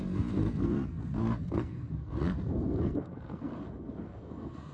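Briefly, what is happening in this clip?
Dirt bike engines revving and accelerating, the pitch rising and falling as the riders throttle on and off, with loose dirt and gravel scattering from the rear tyre.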